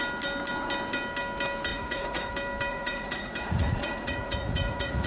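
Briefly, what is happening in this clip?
Railroad grade-crossing warning bell ringing steadily in rapid, even strokes as the crossing signals are activated for an approaching train.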